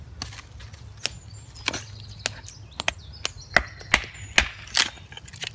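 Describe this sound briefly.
Hatchet chopping and splitting sticks on a log chopping block.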